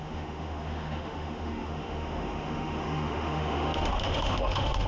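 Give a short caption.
Gondola cabin passing a cable tower.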